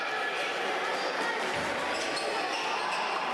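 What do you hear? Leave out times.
Indoor futsal play in a large sports hall: thuds of the ball being kicked and bouncing on the court, under indistinct shouting from players and people courtside.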